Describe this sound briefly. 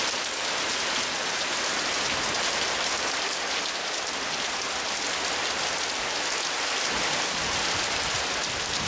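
Heavy rain pouring steadily onto the garden lawn, tree leaves and tiled roofs, an even hiss with no let-up.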